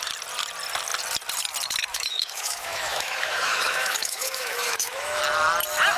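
Stainless steel pots and bowls clinking and scraping against each other as they are washed by hand, over running tap water splashing into a plastic tub. There are many sharp clinks and knocks throughout.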